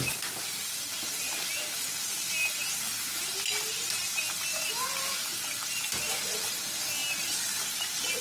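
Plantain slices for patacones deep-frying in a pot of hot oil, sizzling steadily, while a wire spider skimmer stirs them and clinks against the pot a few times.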